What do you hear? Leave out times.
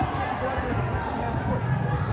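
Basketball game in a large gym: a ball bouncing on the hardwood court amid spectators' voices.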